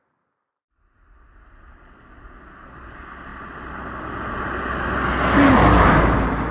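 A rushing whoosh with a low rumble beneath it, building steadily for about four seconds to a loud peak and then fading away, like something passing close by.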